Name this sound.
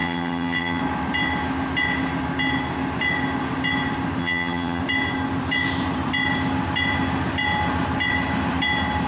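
freight train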